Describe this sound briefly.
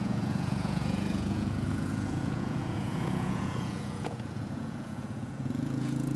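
A motor engine running.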